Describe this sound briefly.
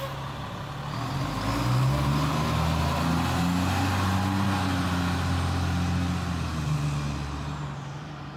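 Fire engine's diesel engine running up as it pulls out.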